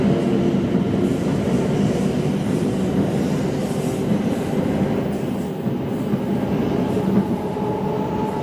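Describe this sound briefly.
E7-series Shinkansen train running along the track.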